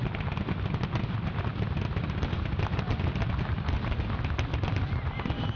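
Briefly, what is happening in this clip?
Fireworks finale: many aerial shells bursting in quick succession, their booms running together in a loud, unbroken barrage.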